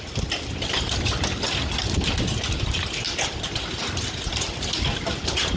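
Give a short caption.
Hail falling: a dense, irregular patter of sharp clicks and taps as quarter-size hailstones strike hard surfaces.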